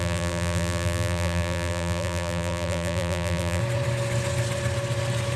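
Flat lap sander's motor running steadily with a constant hum, wet-grinding a lava rock pressed flat on its 220-grit disc under running water.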